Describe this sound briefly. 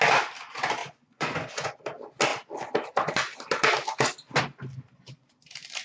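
Trading-card pack wrappers crinkling and tearing as the packs are opened and the cards handled, in irregular rustling bursts.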